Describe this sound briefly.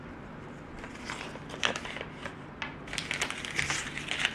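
Paper receipts being handled and crumpled.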